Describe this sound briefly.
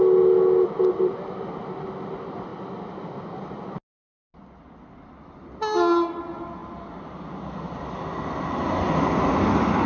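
Steam locomotive whistle giving a long two-note blast that ends in a couple of quick toots.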